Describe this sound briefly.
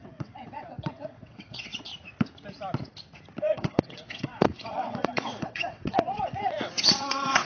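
A basketball dribbled on an outdoor hard court.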